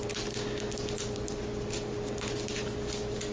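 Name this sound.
paper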